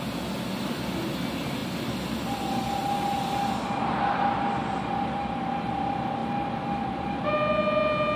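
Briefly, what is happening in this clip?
Inside a Kobe Municipal Subway 3000 series train: steady rumble of the running gear.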